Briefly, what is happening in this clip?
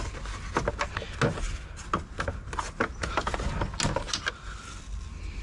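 Hands and tools working around a car battery in an engine bay: scattered clicks, taps and knocks of plastic covers and metal tools being handled.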